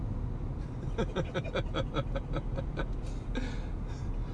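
Steady road and engine rumble of a car at highway speed, heard from inside the cabin. Between about one and three seconds in, a quick run of short pitched pulses rises over it.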